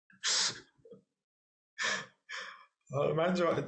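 Short breathy laughing exhalations: one about half a second in and two more around two seconds.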